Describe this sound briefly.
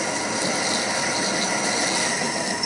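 Hendey metal lathe running under power with a steady mechanical whir and several steady whine tones while a twist drill in the tailstock bores into the spinning workpiece.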